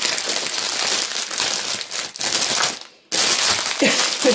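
Clear plastic bags crinkling and crackling as they are crumpled and squeezed by hand, in a dense, continuous stream. The crinkling breaks off abruptly for a moment about two and a half seconds in, then resumes.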